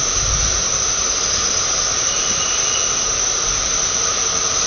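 Steady, high-pitched drone of an insect chorus, one unbroken tone over faint outdoor hiss.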